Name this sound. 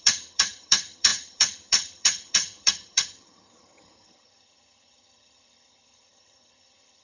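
hammer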